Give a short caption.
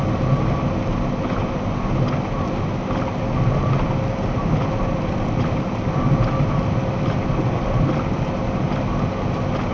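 Steady road noise in a box truck's cab at highway speed: the engine drones and the tyres hiss on wet pavement, with a constant whine running through it.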